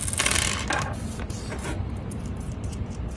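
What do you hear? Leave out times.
Small steel nuts, washers and bolts clinking and ticking as they are picked up and set down on a desktop, in scattered light clicks. A few short stretches of plastic wrapping rustling, over a steady low hum.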